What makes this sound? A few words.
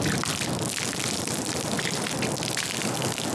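crackling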